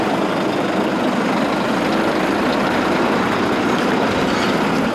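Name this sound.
truck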